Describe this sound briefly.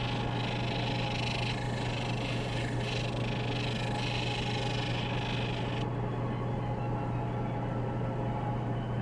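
End lap sander's motor running with a steady hum while a gemstone on a dop stick is pressed to its spinning wet-or-dry sandpaper disc, giving a rough grinding hiss over the hum.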